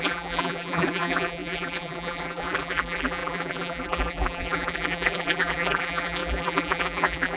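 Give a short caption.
Chicken curry simmering in a pan on the stove, its gravy bubbling with a steady crackle of small pops.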